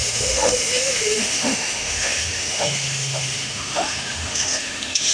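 Onion paste frying in hot oil in an iron kadai, a steady sizzle, with a few scrapes of a steel spatula near the end as it is stirred.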